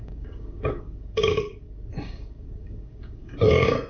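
A man burping: a short burp about one and a half seconds in and a louder one near the end, with smaller throat sounds between.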